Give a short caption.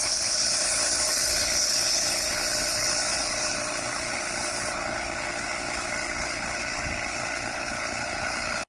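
Compressed-air sandblast gun with a bottle hopper blasting sand against an aluminum Briggs and Stratton engine block: a loud, steady hiss of air and grit, with a steady hum underneath.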